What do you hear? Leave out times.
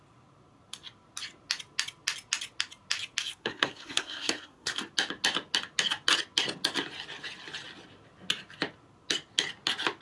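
Metal spoons clinking and scraping against each other and a plastic mixing bowl as thick paste is scraped off a measuring spoon and stirred into sauce.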